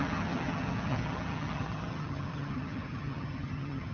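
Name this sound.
vehicle engine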